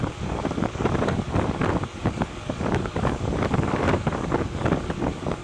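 Heavy wind buffeting on the camera's microphone from a bicycle's fast downhill run, an irregular, gusty rush.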